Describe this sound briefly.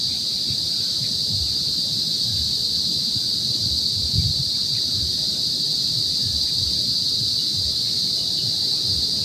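A steady, high-pitched drone of insects. Beneath it, low, irregular rumbling of wind on the microphone.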